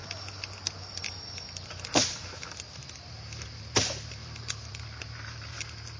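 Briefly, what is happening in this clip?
Wood fire in a brick bottle kiln's firebox crackling and popping during a glaze (glost) firing.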